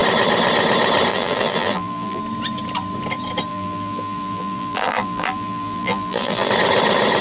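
Motor-driven homemade power hacksaw rasping back and forth through the rotor of an e-rickshaw motor held in a vise. It stops a little over one and a half seconds in, a few light knocks follow, and it starts cutting again near the end.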